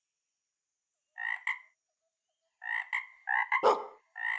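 Siamang gibbons calling with inflated throat sacs: after a second or so of silence, short repeated barking calls come in four quick groups, one louder and deeper near the end.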